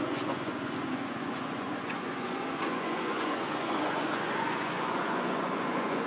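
Steady outdoor background noise with a few faint light ticks; no monkey calls stand out.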